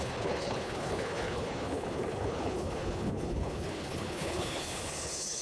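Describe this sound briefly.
Norfolk Southern intermodal freight train rolling past close by: steady rumble and clatter of the cars' wheels on the rails, with short high-pitched wheel squeals several times.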